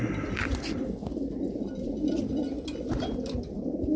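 A flock of Shirazi pigeons cooing all at once, many overlapping calls in a continuous low chorus, with a few short sharp clicks among them.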